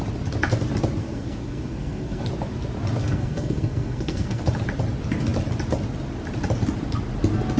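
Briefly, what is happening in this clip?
Typing on a computer keyboard: a quick, irregular run of keystroke clicks over a low steady hum.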